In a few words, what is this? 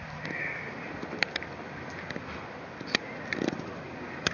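robin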